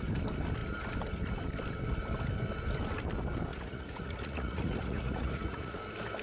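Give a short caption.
Radio-controlled bait boat running across choppy water: water rushing and slapping against its hull, with a thin steady whine from its electric drive motors underneath.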